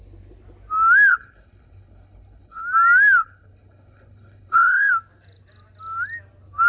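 Indian peafowl (peacock) calling: a series of five loud, rising-and-falling notes about two seconds apart.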